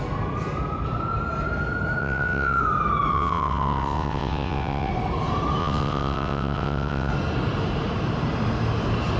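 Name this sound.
siren, subway train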